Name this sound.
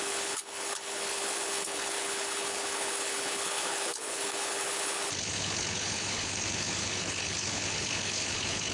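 pet feeder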